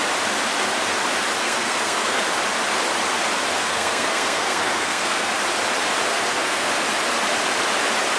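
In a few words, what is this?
stream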